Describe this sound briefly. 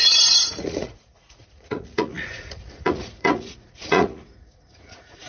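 Hand work on a van's front wheel hub and brake assembly: irregular metal clinks, knocks and scraping of tools and parts.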